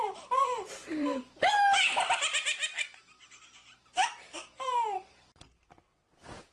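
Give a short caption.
Babies laughing: short bursts of high giggles and belly laughs that rise and fall in pitch, in several separate recordings cut abruptly one after another.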